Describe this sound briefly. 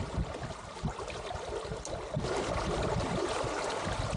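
Lake water gurgling and splashing along the hull and floats of a small sailing trimaran under way, with low wind rumble on the microphone.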